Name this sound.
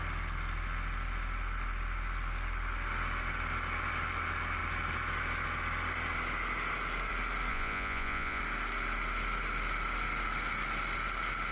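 RC aircraft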